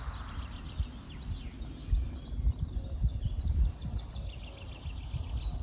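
Small birds singing: runs of short, high chirps that keep going, over irregular low gusts of wind on the microphone.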